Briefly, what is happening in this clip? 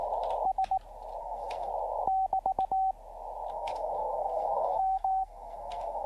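Morse code (CW) from an amateur station on the 40-metre band, heard through a WebSDR: a steady beep keyed in dots and dashes, with band hiss swelling up in the gaps between characters.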